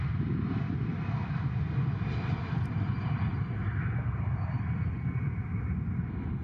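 Swiss Airbus A320's twin jet engines at takeoff power on departure: a steady, loud, low rumble that cuts off abruptly at the very end.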